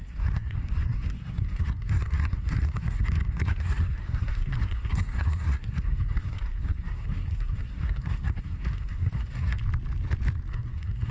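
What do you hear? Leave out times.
Bicycle tyres rolling on a gravel trail under a loud, steady wind rumble on the microphone.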